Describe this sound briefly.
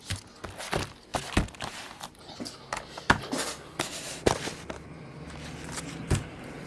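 Sealed cardboard trading-card boxes being set down and stacked on a tabletop: a scatter of light knocks and taps with some scraping.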